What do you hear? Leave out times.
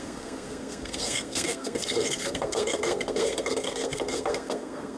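Metal spoon stirring and scraping a sesame-seed dipping sauce in a small wooden dish.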